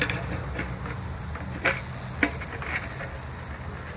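Handling noise from a handheld phone being moved around, a steady low rumble, with two brief sharp clicks about two and two and a half seconds in.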